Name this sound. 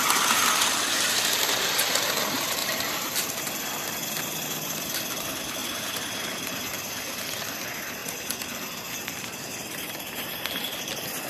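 steam locomotive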